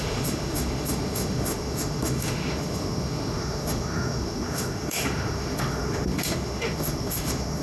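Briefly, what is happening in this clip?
Colored pencil drawing on paper: runs of short, quick strokes, faint.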